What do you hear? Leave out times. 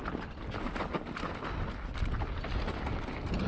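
Mountain bike riding a dirt trail: wind buffeting the microphone and tyres rumbling over the ground, with a constant stream of small knocks and rattles from the bike.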